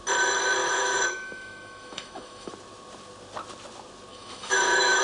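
Rotary-dial desk telephone ringing twice. Each ring lasts about a second, and the rings come some four and a half seconds apart, the signal of an incoming call.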